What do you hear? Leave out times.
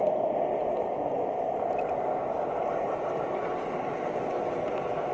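Steady running noise of a model train, heard from on board as it rolls along its track, with no breaks or sudden sounds.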